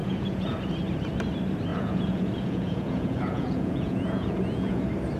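Steady low rumbling hum, which the recordist takes for 'the Hum' (el zumbido) rising in the background. Small birds chirp over it in short rising-and-falling notes, and there is a faint click about a second in.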